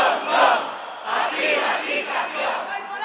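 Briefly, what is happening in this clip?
A large crowd of demonstrators chanting a slogan in unison.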